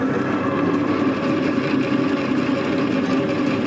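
Drill press running at a steady pitch as a twist bit cuts through stacked steel plates.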